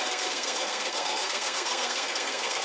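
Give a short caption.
Electric sewing machine running steadily without a break.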